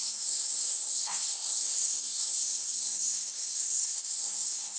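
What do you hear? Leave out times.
Wind-up clockwork motor of a clip-together plastic Stegosaurus toy running as it walks, a steady high whirring hiss from its gear train.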